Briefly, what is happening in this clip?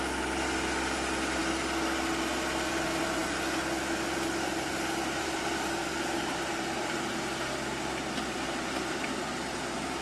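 Small narrow-gauge diesel locomotive's engine running as it moves slowly with a coach.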